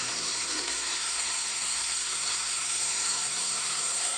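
A power tool running steadily without a break, a continuous high-pitched hiss and whine.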